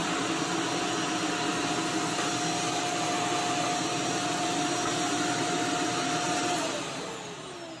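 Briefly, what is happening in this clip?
Shark corded vacuum running steadily while its small wand tool vacuums dust off the top of a refrigerator, with a few light knocks of the tool against the surface.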